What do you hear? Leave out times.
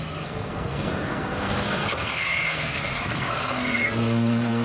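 Rally cars, Škoda Fabias among them, passing one after another: engines revving hard, the pitch climbing and dropping quickly through gear changes and lifts, with tyres squealing in the bends. The sound cuts suddenly from one car to the next.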